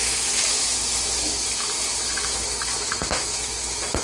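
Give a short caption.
Wet, freshly rinsed rice tipped from a colander into a hot pot of melted butter, a hiss of sizzling that comes in at once and slowly fades.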